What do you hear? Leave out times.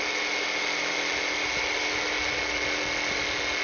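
Cordless jigsaw cutting through a softwood timber beam.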